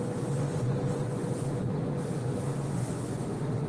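Tram running along the street, heard from on board: a steady rumble with a faint motor whine that dips slightly in pitch near the end.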